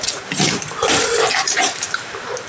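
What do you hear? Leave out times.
Close-up eating by hand: mouth chewing and lip smacks, with wet squelching of fingers mixing rice into gravy.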